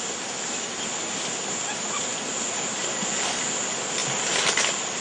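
Steady high-pitched insect drone over a hiss of forest ambience, with a few faint rustles or clicks about three and a half to four and a half seconds in.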